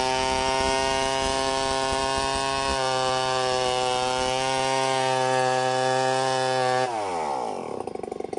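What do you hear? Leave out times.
Two-stroke chainsaw held at high revs, ripping a log lengthwise into boards.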